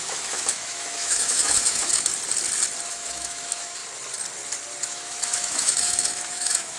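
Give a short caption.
Upright vacuum cleaner running on a rug.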